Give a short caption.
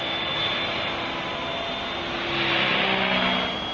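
Trim X-500 electric RC helicopter in flight: a steady high motor-and-gear whine over the chop of the main rotor.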